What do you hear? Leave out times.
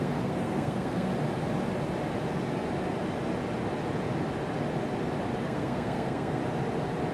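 Steady rushing rumble of cleanroom ventilation and tool exhaust airflow.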